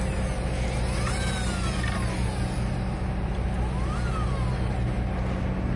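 Steady low hum of a fishing boat's engine running, with a whine that rises and falls in pitch three times.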